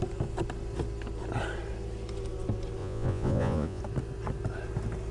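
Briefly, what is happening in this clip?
Honeybees humming steadily in an open hive.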